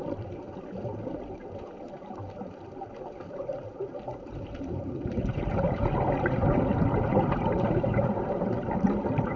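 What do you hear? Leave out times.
Underwater ambience picked up by a diving camera: a continuous rushing, gurgling water noise that swells and fades, with a faint steady hum underneath.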